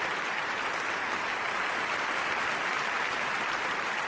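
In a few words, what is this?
applause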